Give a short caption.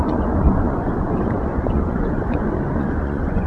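Steady outdoor background noise: an even, low rumble with no distinct events.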